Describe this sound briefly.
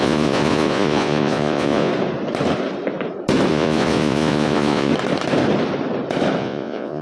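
Aerial fireworks bursting overhead with dense crackling of many small pops.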